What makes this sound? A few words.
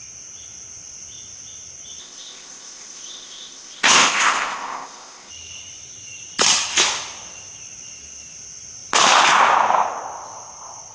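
pistol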